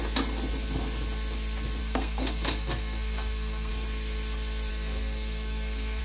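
A few light knocks and clicks as a small speaker box is held and fitted against a school bus's sheet-metal ceiling, most of them between one and a half and two and a half seconds in, over a steady low hum.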